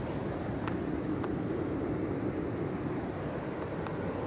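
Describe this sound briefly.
Ocean surf breaking on the beach in a steady low rumble, with wind on the microphone.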